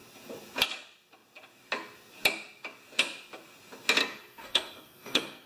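Sharp metallic clicks and taps, about seven spaced irregularly, as pliers work on the lawnmower's steel rear axle bracket.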